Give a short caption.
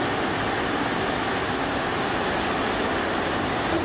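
Heavy rain falling on a corrugated sheet-metal roof: a loud, steady, unbroken rush of noise.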